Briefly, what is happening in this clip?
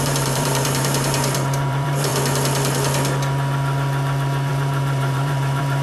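Small DC electric motor running steadily on a test bench with a hum and a fast, even buzz.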